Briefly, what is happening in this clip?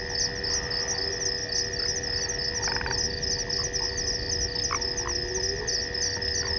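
Night frog chorus: a fast, high pulsing trill runs throughout over steady droning calls, with scattered clusters of clicks and a few slow calls that rise and fall in pitch.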